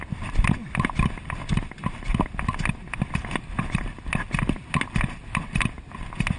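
A wildland firefighting hand tool chopping and scraping into dry grass and dirt again and again, about two to three blows a second, as a scratch line is cut.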